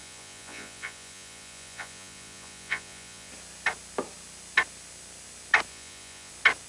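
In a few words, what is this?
clicks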